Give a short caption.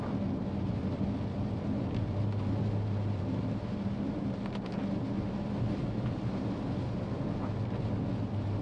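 Truck driving on a wet road heard from inside the cab.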